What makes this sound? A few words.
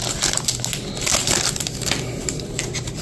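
booster pack wrapper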